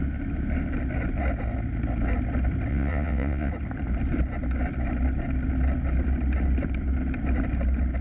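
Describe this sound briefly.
ATV engine running steadily while riding along a dirt forest trail, heard from the machine itself, with a heavy low rumble throughout.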